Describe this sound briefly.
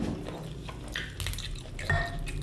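Close-up eating sounds: chewing with many small wet clicks and smacks, and a few sharper knocks against dishes.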